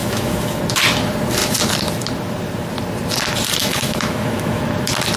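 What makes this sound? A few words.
plastic bag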